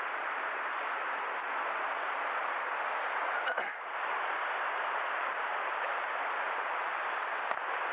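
Mountain stream rushing over rocks, a steady even noise, with a single click near the end.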